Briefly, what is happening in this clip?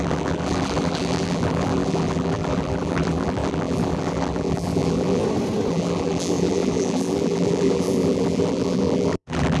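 Passenger train running along the track, heard from an open coach door as a steady rumble of wheels on rail.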